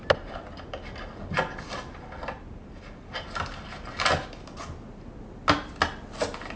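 A hand feeling along the underside of a wooden drawer: faint, scattered rubs and light knocks, with two sharper taps, one near the start and one about five and a half seconds in.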